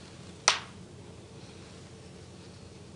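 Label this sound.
glass clink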